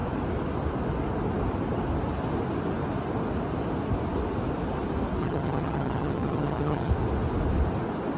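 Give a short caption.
Ocean surf breaking on the beach.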